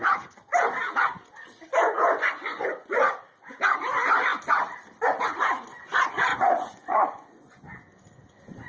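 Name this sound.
dog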